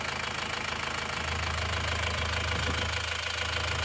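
Isuzu Panther Touring's freshly rebuilt four-cylinder turbo-diesel idling with a steady diesel clatter. Its low drone grows stronger about one and a half seconds in as the oil filler cap comes off. The valve noise still needs adjusting.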